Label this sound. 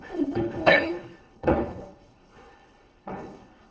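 objects handling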